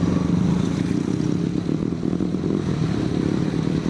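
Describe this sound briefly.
Honda scooter's single-cylinder engine running as the scooter pulls away from a stop and picks up speed.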